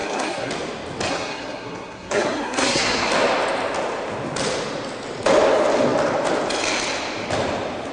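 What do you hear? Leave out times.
Nunchaku being swung, struck and caught during a kata.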